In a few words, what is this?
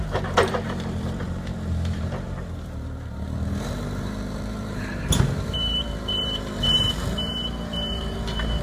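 forklift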